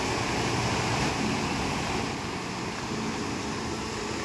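Teesta River in flash flood rushing past, a steady noise of fast, turbulent floodwater, with a faint low hum underneath at times.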